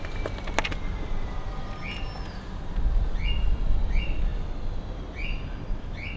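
A small bird chirping outdoors: short single chirps repeated every second or so, over a low steady background rumble, with one sharp click about half a second in.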